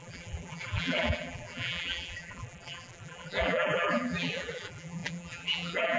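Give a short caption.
Birds chirping amid outdoor rural ambience.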